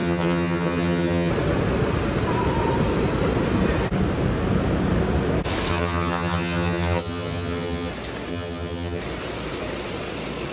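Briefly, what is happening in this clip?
Steady rushing and splashing of running water from an indoor water park's lazy river, fountains and play-structure sprays.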